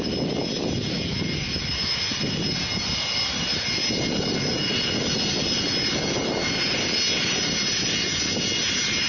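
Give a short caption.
Fokker 100's two rear-mounted Rolls-Royce Tay turbofans running at taxi power.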